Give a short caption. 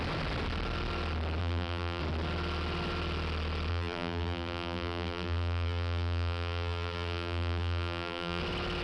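Thunder Tiger Mini Titan E325 electric RC helicopter in flight, heard from a camera mounted on it: a steady whine from the motor and gears over a loud, heavy rotor drone.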